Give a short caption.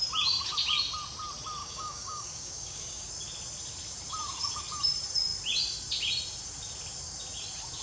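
Outdoor ambience.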